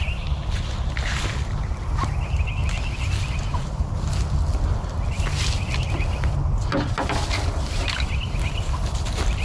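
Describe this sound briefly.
A black plastic nursery pot being pushed and tipped to free a banana plant's root ball: scattered knocks and rustles.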